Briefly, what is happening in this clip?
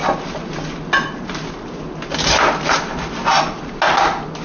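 Dishes and utensils knocking and clattering on a kitchen countertop as food is handled and set out: a string of light, separate knocks.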